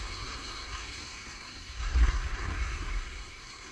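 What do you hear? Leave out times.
Ski-doo snowmobile engine running steadily ahead on the tow rope, mixed with wind buffeting the microphone and skis running over groomed snow, with a few stronger gusts.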